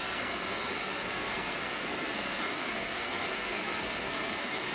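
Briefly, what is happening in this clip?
Steady machinery noise of an air-conditioning plant room: a constant rushing drone with a few steady high-pitched whines over it.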